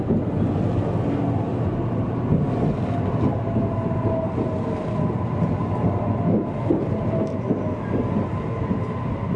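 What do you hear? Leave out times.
Electric local train running along the rails, heard from inside the carriage: steady wheel and rail noise with irregular clacks.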